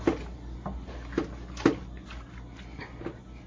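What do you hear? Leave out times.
Wooden spoon stirring raw seasoned chicken pieces in a nonstick pot: irregular soft knocks and scrapes of the spoon against the pot and meat.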